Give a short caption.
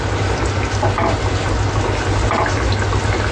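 Egg curry gravy simmering in a kadai over a steady low hum, with a few short scrapes and knocks of a spatula against the pan as half-fried eggs are pushed into the gravy.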